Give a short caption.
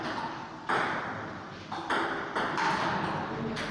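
Table tennis ball being played: sharp pops of the celluloid-type ball off the rubber bats and the table during a short rally, each with a brief ring off the room's hard walls.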